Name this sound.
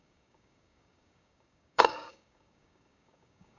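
air rifle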